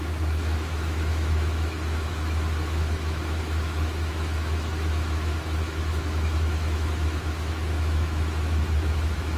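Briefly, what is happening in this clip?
Steady low machine hum that does not change, with faint steady higher tones over it.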